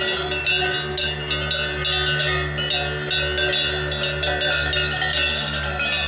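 Several sheep bells clanking irregularly as a flock grazes, many overlapping strikes with a metallic ring.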